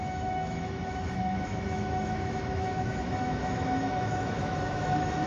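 Newag Griffin EU160 electric locomotive hauling a passenger train as it rolls past, its drive giving a steady high whine over the low rumble of the train, growing slowly louder as it comes nearer.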